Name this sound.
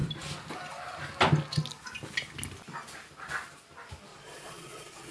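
frying food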